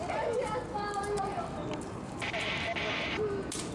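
Indistinct voices in the background, pitched and broken up like distant talk. About two and a half seconds in there is a hiss lasting about a second, and there is a sharp click near the end.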